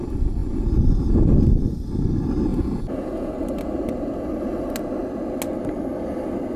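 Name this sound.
gas torch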